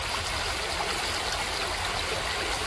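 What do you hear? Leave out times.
A shallow, pebble-bottomed creek running over stones and a small riffle, a steady rush of water with no breaks.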